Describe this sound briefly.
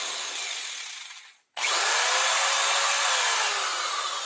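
Electric drill running at full speed.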